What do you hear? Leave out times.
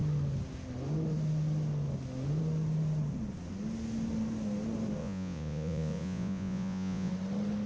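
Yamaha VX Deluxe personal watercraft engine running under way, its note shifting up and down several times with the throttle, over the hiss of water rushing past the hull.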